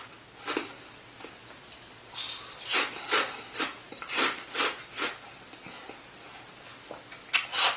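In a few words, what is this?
chewing ice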